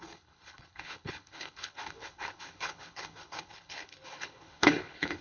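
Hands opening the screen guard's packaging: a quick run of short rubbing strokes, with one louder stroke near the end.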